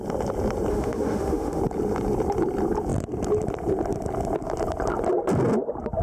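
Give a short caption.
Muffled underwater noise picked up through a submerged camera.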